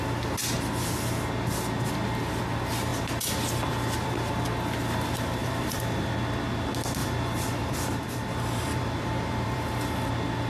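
Masking tape being handled on a car hood: a few sharp clicks and short crackles of tape, the loudest about half a second in and a cluster later on, over a steady low hum.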